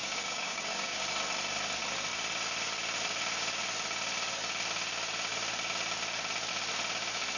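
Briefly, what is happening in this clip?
1942 aircraft auxiliary-power-unit engine, mounted on a bicycle, running while its carburetor is adjusted by hand.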